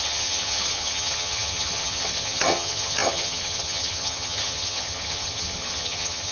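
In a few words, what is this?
frying food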